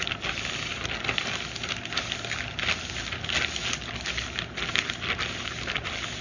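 A plastic bag crinkling and rustling in quick, irregular strokes as it is rubbed over short hair, used in place of a brush to lay the hair down.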